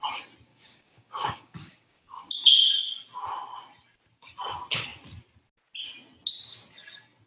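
Short, sharp exhalations and light footwork from a boxer shadow boxing, a burst about every second. There is a brief high-pitched squeak about two and a half seconds in.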